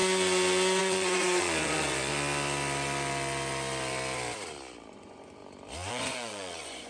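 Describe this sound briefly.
Stihl chainsaw cutting into a peeled log rail, its engine pitch sagging and recovering as the chain bites the wood.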